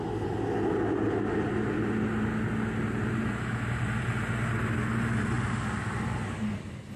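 Engine running steadily: a low hum under a rushing wash of noise that dips near the end.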